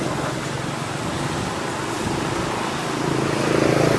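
A steady engine hum from a passing motor vehicle, growing louder about three seconds in, over outdoor background noise.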